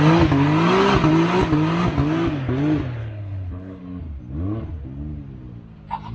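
UTV engine revving up and down in quick pulses of throttle. It eases off and gets quieter after about three seconds, and a brief clatter comes near the end.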